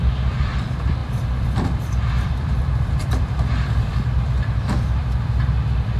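Tractor's diesel engine idling with a steady low rumble, with a few faint clicks about one and a half, three and four and a half seconds in.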